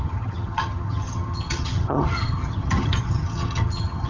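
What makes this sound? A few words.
oven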